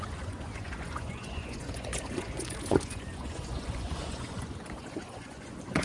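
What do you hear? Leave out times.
Swans feeding on the water: sloshing and dribbling at the surface.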